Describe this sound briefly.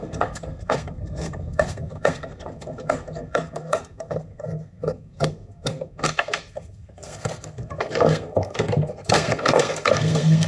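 Scattered small clicks and taps of a T20 Torx driver on plastic headlight parts, undoing the screws that hold a Mazda 6 xenon HID igniter to the low-beam projector.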